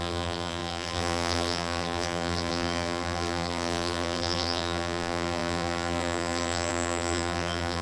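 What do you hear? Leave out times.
Steady outdoor background noise with scattered short chirps of small birds.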